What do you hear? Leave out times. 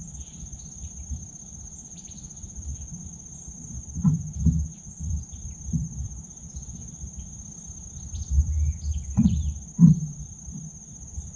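Steady high-pitched chorus of insects trilling without a break.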